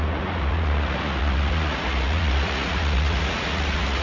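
Road and wind noise inside a moving car's cabin, with a heavy low rumble that swells and fades about every second.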